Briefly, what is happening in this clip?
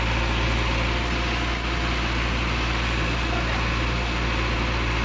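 A JCB 3DX backhoe loader's diesel engine runs steadily while the backhoe digs soil out of a loaded tractor trailer.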